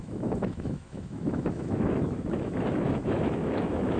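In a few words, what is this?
wind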